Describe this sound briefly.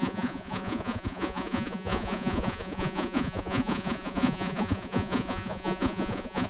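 S15 class 4-6-0 steam locomotive No. 825 working along at speed, heard from the footplate: steady running noise with steam hiss and the clickety-clack of wheels on rail joints.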